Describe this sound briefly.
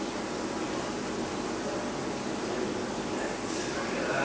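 Steady rush of running water in a garden koi pond.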